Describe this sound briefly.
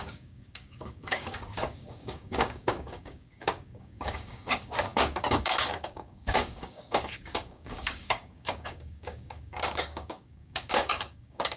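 Plastic housing of a BenQ HT2050 projector being handled and fitted back together.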